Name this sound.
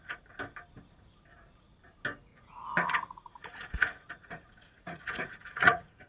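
dove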